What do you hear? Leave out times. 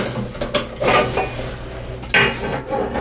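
Wallpaper being worked by hand.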